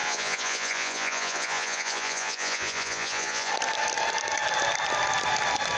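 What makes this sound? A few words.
audience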